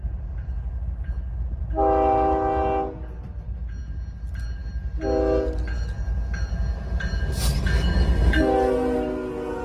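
BNSF freight train passing with its diesel locomotives' air horn sounding a chord: a long blast, a short blast, then another long blast near the end. Under the horn runs the steady rumble of the locomotives and wheels, growing louder as the engines come past.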